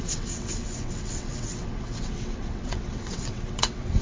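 A stack of Bowman Draft baseball cards being flipped through by hand, with soft sliding rustles and light clicks as each card is moved along. There is one sharper click near the end.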